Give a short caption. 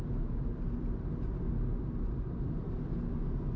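Steady low road and tyre rumble inside the cabin of a car driving at expressway speed, with a few brief knocks at intervals.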